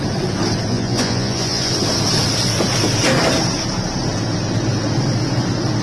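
Diesel engine of a JCB backhoe loader running steadily while it digs, with two short knocks about one and three seconds in.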